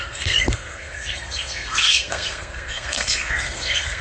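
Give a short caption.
Birds chirping in the trees: a steady stream of short, sharp calls.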